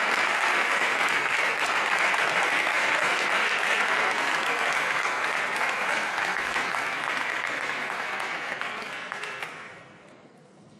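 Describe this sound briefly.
Audience applauding steadily as a brass band's march ends.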